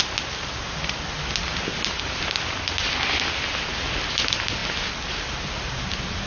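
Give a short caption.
Small fire of split Douglas fir kindling and shavings crackling, with sharp pops at irregular intervals over a soft hiss.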